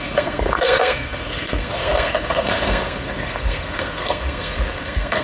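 Glass bottle, small glasses and dishes being set down and handled on a wooden table: a few knocks and clinks, the loudest cluster about half a second in and a sharp click near the end. A steady high insect drone runs underneath.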